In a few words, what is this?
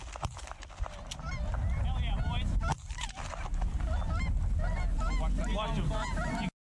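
geese and shotguns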